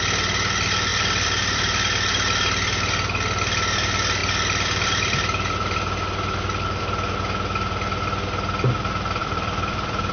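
Dredge pump rig running steadily: a low, even engine hum with a steady high whine over it and a hiss that softens a little about halfway through. A single short knock sounds near the end.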